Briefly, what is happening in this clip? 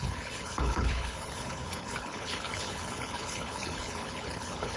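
Spatula stirring a thick tomato and meat stew in a large metal pot.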